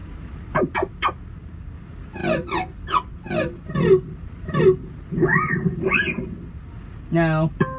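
Sampled guitar fret noises played from the keys of a Korg Pa-series arranger keyboard: a run of short string squeaks and finger-slide glides, mostly rising, a few arching up and down, in small clusters.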